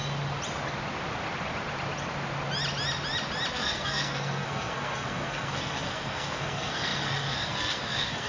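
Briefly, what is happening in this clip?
Several wild birds chirping and calling, with quick runs of short repeated chirps over a steady background hiss.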